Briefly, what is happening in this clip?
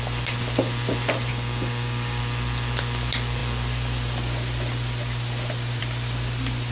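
Servo motor cable connectors snapping together: three sharp plastic clicks.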